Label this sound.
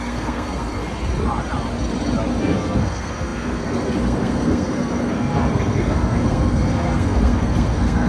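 train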